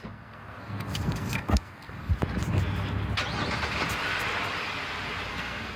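Road traffic: a steady low motor-vehicle hum with a car passing, its noise swelling from about halfway through. A few sharp knocks, from handling of the handheld phone, come near the middle.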